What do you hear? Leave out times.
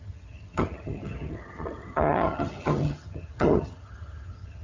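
Heat press being adjusted and clamped shut: scattered knocks and clunks of metal parts.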